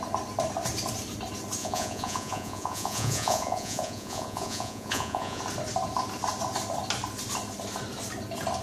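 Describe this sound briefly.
Water splashing and running in a stainless-steel kitchen sink as protein-skimmer parts are rinsed and scrubbed by hand, with many small clicks and knocks.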